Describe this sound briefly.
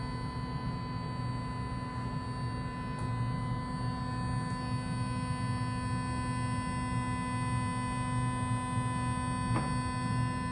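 Steady electric hum and whir of the model brewery smokestack's smoke unit, its small fan motor running as it blows out smoke.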